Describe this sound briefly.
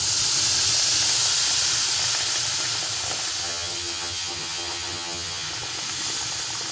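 Milk tea poured into a fire-heated clay pot (kulhad) for tandoori chai, sizzling and hissing as it boils up and foams over.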